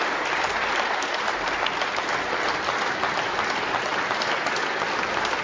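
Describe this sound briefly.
Standing ovation from a chamber full of lawmakers: dense, steady clapping that starts suddenly and holds at an even level, with no break.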